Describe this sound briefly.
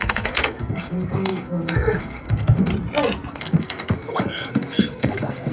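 Typing on a computer keyboard.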